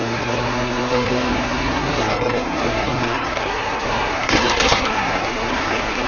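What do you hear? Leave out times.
SsangYong Korando KJ 4x4 engine running under way, heard from inside the cabin, its pitch shifting several times with throttle and road speed.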